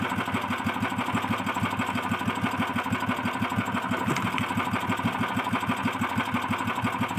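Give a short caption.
Small outrigger-boat engine running steadily at idle, a fast even chugging pulse.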